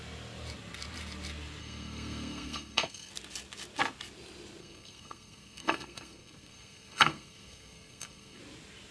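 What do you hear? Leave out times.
Scattered light taps, clicks and knocks of hands working on a radio, dabbing contact adhesive on and pressing the antenna down and lifting it again.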